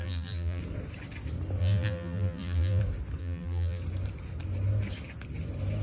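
A cat growling: a run of long, low growls with short breaks between them.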